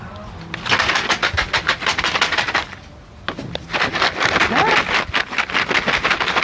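Cat treats rattled in a container, shaken quickly at about six or seven shakes a second to call a cat. It comes in two runs, with a short break about two and a half seconds in.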